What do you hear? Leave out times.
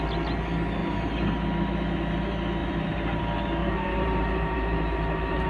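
Caterpillar 312B hydraulic excavator's diesel engine running steadily with a steady high whine as the boom lowers the bucket to the ground.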